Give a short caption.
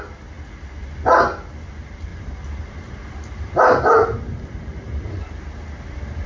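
A dog barking.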